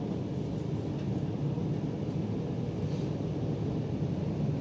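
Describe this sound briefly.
Alstom Movia R151 metro train heard from inside the carriage as it pulls away and runs along the line: a steady rumble of wheels on rail with a few light clicks.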